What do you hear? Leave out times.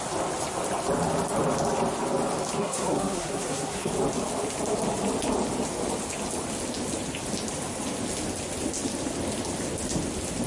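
Steady heavy rain with rolling thunder.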